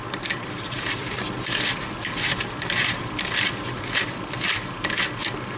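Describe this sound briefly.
Irregular light clicks and scrapes of an Allen key and a small metal pick working a screw into a polymer Magpul AK stock.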